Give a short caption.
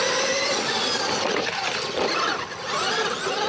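Several RC monster trucks racing on dirt: their electric motors and drivetrains whine, the pitch sweeping up and down as they accelerate and brake through the turns.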